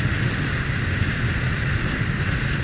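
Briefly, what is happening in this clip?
Wind rushing over the camera microphone in skydiving freefall, a steady loud rush with a strong hiss.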